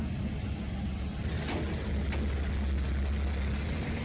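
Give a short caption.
Steady, unbroken low mechanical hum, like an engine running.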